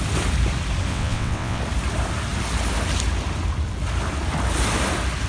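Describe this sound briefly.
Small Lake Ontario waves repeatedly washing onto a pebble shore, with wind rumbling on the microphone.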